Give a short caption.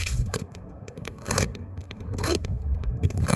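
Back of a hook-blade utility knife scraping across the gritty surface of an asphalt shingle in a series of short, irregular strokes, scoring the granules to mark a cut line.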